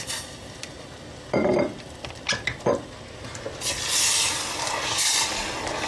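Wooden spoon stirring brandy into melted plum butter in a small metal saucepan: a few sharp knocks against the pan about one and a half seconds in, then scraping, swishing strokes.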